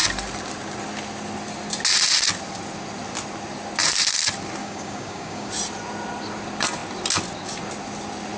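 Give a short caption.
Electric arc welder stitch-welding a mild steel pipe joint, the arc struck in short bursts of noise.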